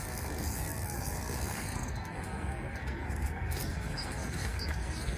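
Wind rumbling steadily on the microphone, with faint, short, high bird chirps now and then in the second half.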